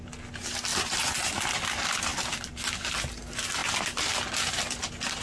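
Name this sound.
paper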